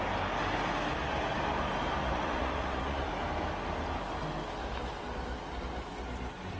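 Semi truck's diesel engine running and the tractor-trailer rolling as it manoeuvres to back the trailer in, a steady rumble with a noisy hiss over it, a little louder in the first half.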